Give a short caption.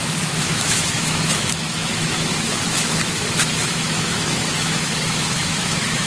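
A steady low mechanical hum, like an engine running.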